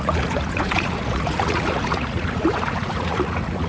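Gentle water ambience, a steady wash dotted with small splashes and drips, over a faint low hum.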